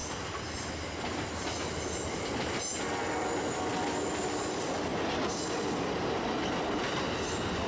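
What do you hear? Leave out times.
Amtrak GE P42DC locomotive's air horn sounding five blasts as it approaches a grade crossing.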